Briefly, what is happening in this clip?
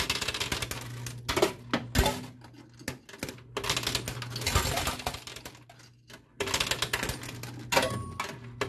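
Quarters clattering in a coin pusher machine.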